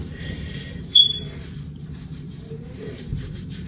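Oiled hands rubbing together and then working through hair: a faint, soft scratchy rustle. About a second in, a single sharp click with a brief ringing tone stands out as the loudest sound.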